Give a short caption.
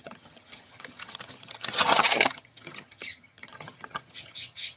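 A nail-strip packet being opened by hand: packaging crinkling.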